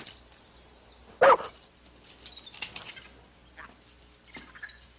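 A dog barks once, a short sharp bark about one and a half seconds in.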